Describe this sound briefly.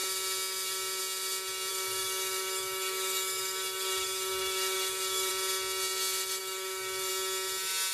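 AC TIG welding arc from an Everlast 210EXT on thin aluminium, set to the triangular waveform, buzzing with a steady, even tone.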